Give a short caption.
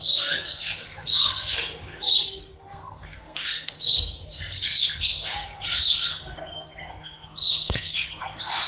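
House sparrows chirping.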